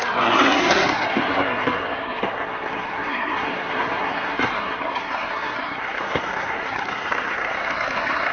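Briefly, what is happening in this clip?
Empty car-transport freight wagons rolling slowly past.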